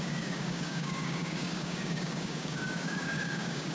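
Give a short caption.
Outdoor riverside ambience: a steady low hum with a few faint, brief bird calls over it.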